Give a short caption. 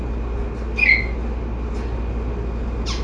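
African grey parrots giving a few short calls.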